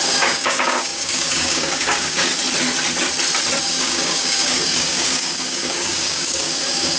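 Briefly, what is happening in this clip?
Glass marbles rolling and clattering over the metal parts of a running Meccano marble machine: a dense, continuous metallic rattle of small clicks and clinks.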